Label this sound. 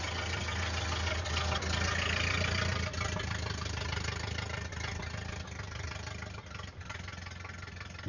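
car engine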